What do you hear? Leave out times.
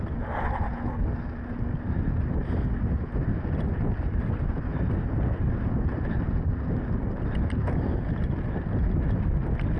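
Mountain bike rolling fast over a rough dirt track, with steady rattling from the bike and wind buffeting the handlebar camera's microphone.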